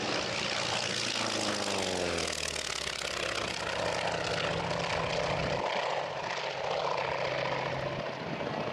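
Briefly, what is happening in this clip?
Grumman FM-2 Wildcat's Wright R-1820 nine-cylinder radial engine and propeller on a low, fast pass.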